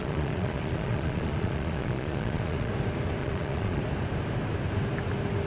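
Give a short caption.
Steady rushing noise inside an Airbus A319 cockpit in flight on approach, with a faint steady hum underneath.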